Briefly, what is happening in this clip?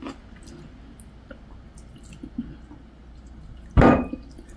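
Close-up eating sounds of ramen noodles and kimchi.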